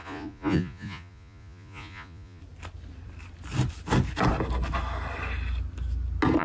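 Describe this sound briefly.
Chef's knife slicing through a rice paper spring roll and knocking on a wooden cutting board, with lighter knocks and handling of the board and roll.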